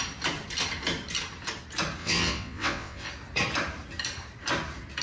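Hand ratchet wrench worked in steady strokes, clicking about three times a second, with one louder metal clack about two seconds in.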